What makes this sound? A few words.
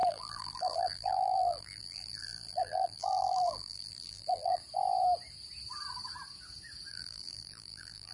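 dove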